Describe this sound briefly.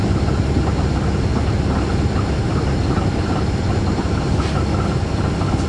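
2009 NABI 416.15 (40-SFW) transit bus heard from inside the cabin, its Caterpillar C13 ACERT diesel engine running steadily with a low, even drone and a few faint clicks.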